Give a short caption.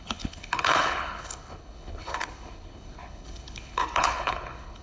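Table knife cutting pieces of cooked morel mushroom on a plate, with a fork steadying them. A few light clicks of metal on the plate.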